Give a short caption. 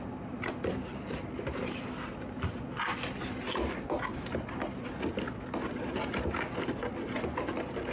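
Cardboard box and packaging being handled while a toy remote-control car is unboxed: irregular taps, knocks and scrapes.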